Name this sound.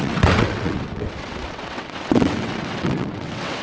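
fireworks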